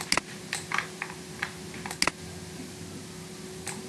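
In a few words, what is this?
computer clicks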